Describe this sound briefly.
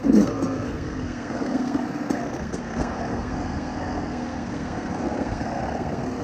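Two-stroke dirt bike engine revving up and down on throttle, heard from a helmet camera on the rider, over a rough trail.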